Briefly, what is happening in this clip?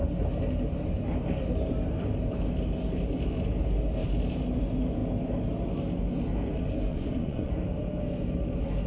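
Tram running along its line: a steady low rumble with a faint electric motor whine that drifts slightly up and down in pitch.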